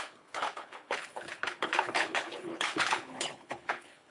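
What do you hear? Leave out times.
Irregular clinks and knocks of metal being handled on a workbench: aluminium spacers and clamps being taken off and a steel drawer slide being shifted, some strikes ringing briefly.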